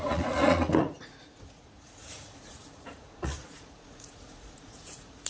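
A ceramic mixing bowl pushed across a wooden butcher-block counter, ending in a sharp knock about half a second in. Then bread dough being kneaded by hand on the floured board: a soft thump midway and a few faint pats.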